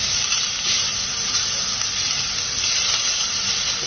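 Hot rapeseed oil sizzling steadily in a stainless steel pan, heated for tempering spices.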